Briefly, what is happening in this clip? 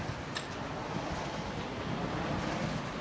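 Road traffic pulling away across a reopened level crossing: car and van engines and tyres, with wind rumbling on the microphone, growing a little louder as a van draws near.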